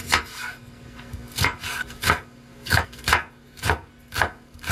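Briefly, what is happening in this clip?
Kitchen knife chopping a green onion (daepa) on a wooden cutting board.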